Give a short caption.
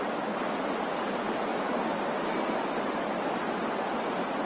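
Shallow, rocky river water rushing steadily over stones.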